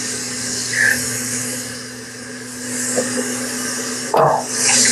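A wooden board set down on a jointer's metal table with a knock a little past four seconds in, then slid across it with a scraping hiss. A steady machine hum runs underneath.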